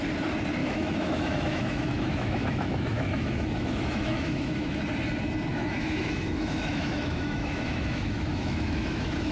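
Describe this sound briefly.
Union Pacific freight cars rolling past a grade crossing: a loud, steady rumble and rattle of steel wheels on the rails.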